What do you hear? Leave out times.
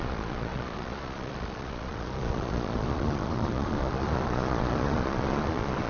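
Heavy storm surf on the Lake Michigan shore.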